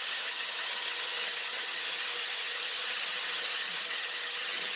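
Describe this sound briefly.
Corded angle grinder with its disc cutting through a 1/4-inch metal bolt: a loud, continuous grinding with a steady whine.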